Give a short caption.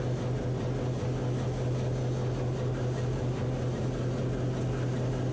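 A TEM2UM shunting locomotive's diesel engine running steadily under load, a loud, even drone with a strong low hum, heard from inside the locomotive's radiator cooling chamber.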